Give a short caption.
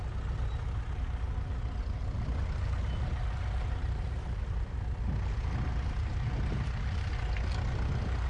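A 1954 Ferguson TEF20's 2.1-litre four-cylinder diesel engine running steadily and loudly.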